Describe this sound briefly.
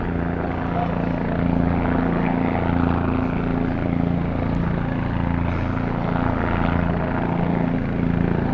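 Helicopter in flight: its rotor and turbine engine make a steady, continuous drone over a low hum.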